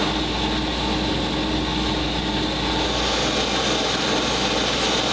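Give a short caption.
Rotary polishing spindle running steadily while a stainless steel strainer part spins on it and is buffed by hand.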